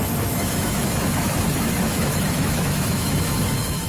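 Steady mechanical drone with a hiss over it, the background noise inside a cargo aircraft's hold, holding an even level without starts or stops.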